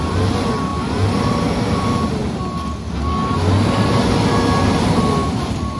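Tri-axle dump truck's reversing alarm sounding regular, evenly spaced beeps, over the heavy rumble of the truck's diesel engine working under load, swelling and easing: the truck is in reverse.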